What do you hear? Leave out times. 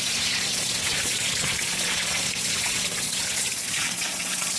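Whirlpool Cabrio top-load washer filling: water gushes from the dispenser onto the clothes as the basket turns, with a steady low hum underneath.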